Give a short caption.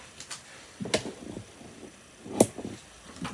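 Hands handling small pieces of card stock on a craft mat: quiet rustling and soft taps, with several short sharp clicks spread through.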